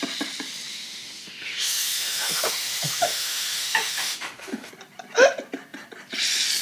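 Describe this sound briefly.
Aerosol foam can spraying in four hissing bursts, the third the longest, as foam is sprayed onto a person's body. Hushed voices and a brief sharp sound come between the bursts.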